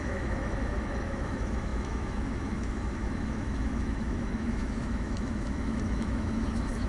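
Falcon 9 first stage's nine Merlin 1C engines at full power during ascent: a steady low rumble.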